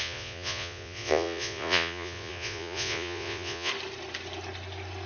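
Scattered light clicks and knocks of things being handled and packed in a kitchen, over a steady low hum, with a faint steady tone setting in about a second in.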